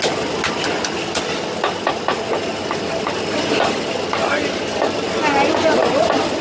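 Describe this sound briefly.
A cleaver chopping poached chicken breast on a round wooden chopping board: a string of sharp, uneven chops, some in quick runs.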